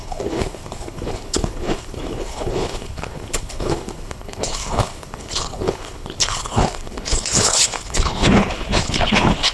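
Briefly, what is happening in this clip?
Crushed ice being bitten and chewed in the mouth: many sharp, irregular crunches throughout.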